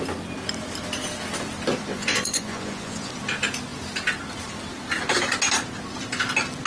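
Hands rolling a rice-paper spring roll on a plate: scattered light clicks and crackles in small clusters as the paper and filling are folded and pressed.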